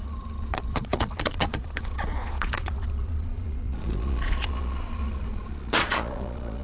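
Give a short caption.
A car engine idling with a steady low hum while its tyre rolls over and crushes plastic tubs and cans, giving sharp cracks and pops in quick runs.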